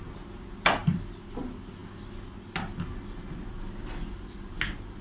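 Thin rolled-out sheet of börek dough being folded and lifted by hand on a table, with a few short, sharp snaps or slaps: the loudest about half a second in, then two more roughly two seconds apart.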